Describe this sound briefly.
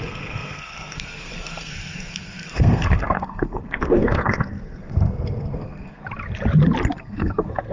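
Underwater: a diver's exhaled air bubbling out in four short, loud bursts, the puffs of air used to blow bubble rings, over a steady low underwater background.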